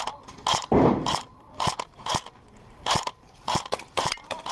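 Airsoft guns firing single shots: about ten sharp pops at an uneven pace, some about half a second apart and two in quick succession near the end, with a duller, longer thump just after half a second in.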